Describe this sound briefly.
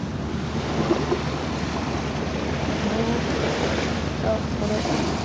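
Wind on the microphone over small waves lapping on a sandy shore, a steady rushing noise.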